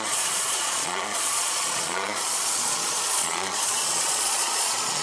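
Mercedes-Benz 1846 truck engine being revved in short blips, about one a second, under a constant loud rush of exhaust noise.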